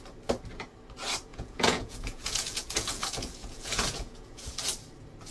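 Clear plastic shrink-wrap being torn and crinkled off a sealed trading card box, in irregular crackles and rustles, with the light knocks of cardboard boxes being handled.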